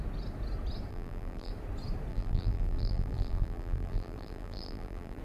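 Low, uneven rumble of wind on the microphone under a string of short, high chirping calls repeating about two or three times a second.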